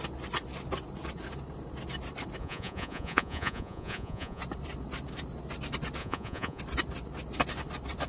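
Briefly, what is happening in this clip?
Chef's knife slicing raw pork shoulder into cubes on a wooden cutting board: soft slicing strokes through the meat and many irregular light taps of the blade on the board.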